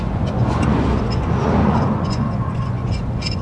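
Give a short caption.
Small tubing cutter being turned around a copper stub on a hermetic compressor.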